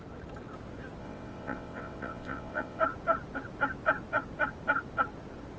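An animal calling: a rapid series of about a dozen short, pitched notes, roughly four a second, growing louder and then stopping abruptly.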